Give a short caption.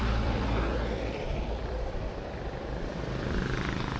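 A road vehicle approaching and passing close by.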